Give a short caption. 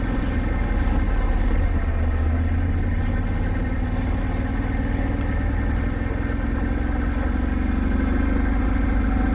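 Can-Am ATV engine running at low speed as it is ridden down a rocky trail, its pitch rising and falling gently with the throttle over a steady low rumble.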